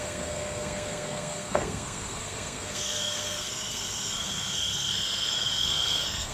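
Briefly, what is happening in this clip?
CNC router's ATC spindle winding down with a falling whine.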